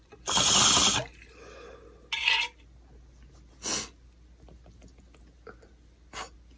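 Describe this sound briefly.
A man sniffling.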